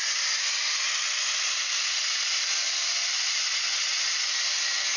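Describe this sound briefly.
Angle grinder cutting and grinding a steel beam.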